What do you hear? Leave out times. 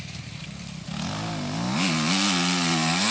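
Enduro motorcycle engines revving hard on a forest trail, the note rising and falling with throttle and gear changes as bikes come close and pull away.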